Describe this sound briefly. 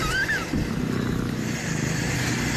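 Siberian mother cat purring steadily.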